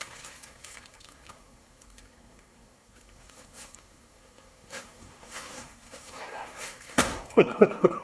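Plastic wrap around a flat of eggs crinkles faintly as it is handled. About six and a half seconds in there is a sharp thump as the eggs are set down, followed by a quick run of short, loud vocal sounds.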